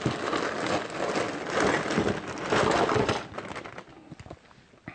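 Plastic bag crinkling and rustling in several bursts as a bag of small moped parts is emptied out, with a few small clicks. It dies down to faint clicks over the last couple of seconds.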